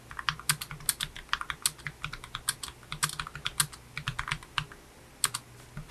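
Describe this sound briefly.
Typing on a Redragon K589 low-profile mechanical keyboard with Outemu Red linear switches and a tape mod.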